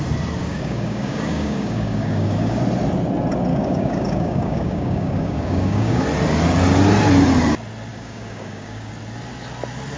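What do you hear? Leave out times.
Jeep 4x4 engines revving up and down as they work through deep sand, the pitch rising and falling again and again.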